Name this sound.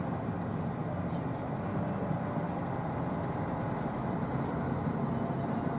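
vehicle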